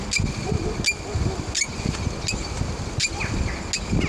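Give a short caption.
Bow drill in use.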